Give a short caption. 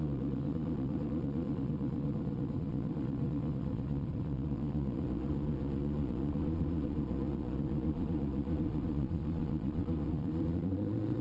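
Twin-turbo Ford GT engine running on a chassis dyno.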